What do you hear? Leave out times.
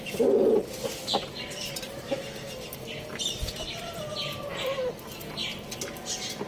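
Chickens, a rooster and a hen, clucking.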